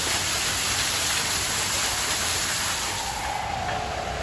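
Steady rushing noise with a low rumble inside a dark ride. About three and a half seconds in it gives way to quieter outdoor ambience with a faint wavering tone.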